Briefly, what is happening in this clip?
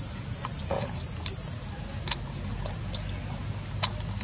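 Steady high-pitched chorus of insects, two even pitches held without a break.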